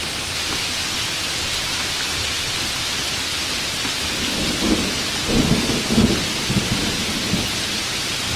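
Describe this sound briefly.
Steady rain.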